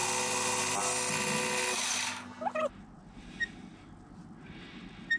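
Metal lathe running with a steady whine of several tones, switched off about one and a half seconds in and running down to quiet. A few light clicks follow as a micrometer is set on the turned workpiece.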